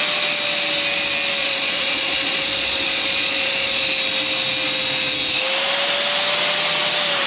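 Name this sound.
power tool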